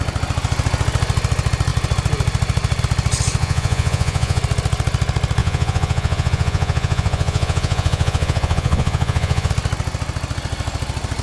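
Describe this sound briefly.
Suzuki Burgman 400 scooter's single-cylinder engine running steadily at high revs during a burnout, with the rear tyre spinning on the concrete.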